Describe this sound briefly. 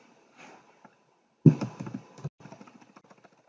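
Typing on a computer keyboard: scattered keystrokes.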